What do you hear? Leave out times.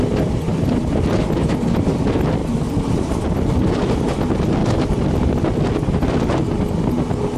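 Passenger train running along the line, heard from on board, with wind buffeting the microphone and scattered faint clicks of the wheels over the track.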